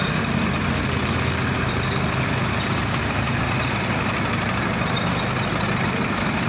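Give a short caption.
A column of WWII tracked armoured vehicles driving slowly past, among them an American tank destroyer and a German Jagdpanzer 38(t) Hetzer. Their engines run steadily with a deep hum.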